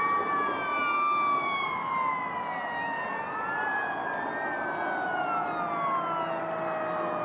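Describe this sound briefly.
Fire engine sirens wailing on an emergency response.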